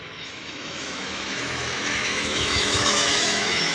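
Engine noise of a passing motor vehicle, swelling to a peak about three seconds in and then easing off.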